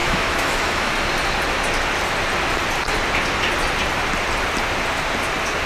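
A steady outdoor rushing noise with a few faint ticks scattered through it.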